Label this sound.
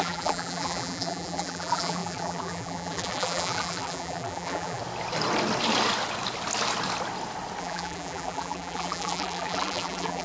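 rowboat oars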